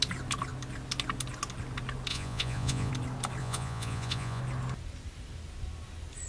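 Motor oil being poured from a bottle into a funnel: the bottle glugs as air gulps back in, an irregular run of sharp clicks and gurgles over a low steady hum. It all cuts off abruptly about four and a half seconds in, leaving only faint ticks.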